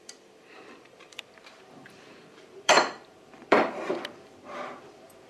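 A vase of tulips being set on a wooden wall shelf: two sharp knocks a little under a second apart near the middle, then softer shuffling as it is nudged into place.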